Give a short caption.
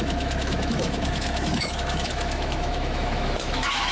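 A fire engine's engine runs steadily with a steady whine over a low hum.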